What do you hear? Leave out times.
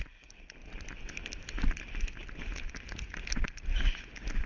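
Sled sliding fast down a snowy slope: a steady scraping hiss over the snow with dense crackling and small knocks.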